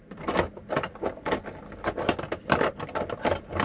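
Cutlery and utensils clattering in a kitchen drawer being rummaged through: a quick, irregular run of clinks and knocks.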